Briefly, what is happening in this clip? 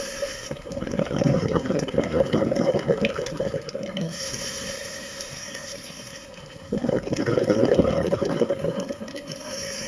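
Scuba regulator breathing underwater.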